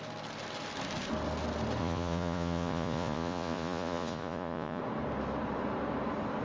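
Nissan X-Trail driving on a rain-wet expressway, heard from inside the cabin: steady tyre hiss and road noise with the engine's low hum.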